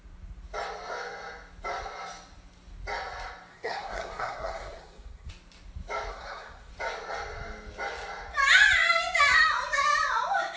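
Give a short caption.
A dog's barking voiced for a hand puppet.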